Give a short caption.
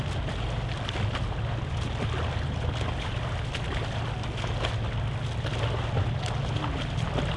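Open-water lake sound.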